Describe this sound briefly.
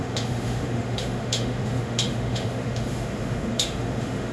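Chopsticks clicking and tapping against a stainless steel mixing bowl while tossing a glass-noodle salad.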